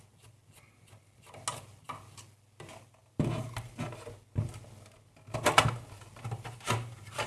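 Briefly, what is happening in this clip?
Screwdriver backing screws out of a bench power supply's sheet-metal case, small clicks and scrapes.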